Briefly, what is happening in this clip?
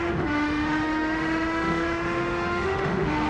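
Kawasaki inline-four sport bike engine, heard from the rider's seat, pulling away and accelerating hard.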